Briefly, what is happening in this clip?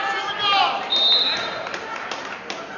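Gymnasium crowd and players' voices.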